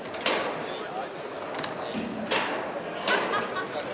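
Foosball play on an Ullrich Sport table: the ball is struck by the rod figures and the rods clack against the table, giving three or four sharp knocks, the loudest about half a second in. Voices murmur in the background.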